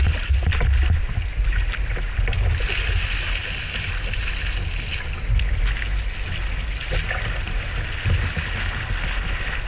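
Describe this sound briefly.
Strong wind buffeting the microphone of a kayak-mounted camera in irregular low gusts, over the steady hiss and splash of choppy water and breaking surf around the kayak.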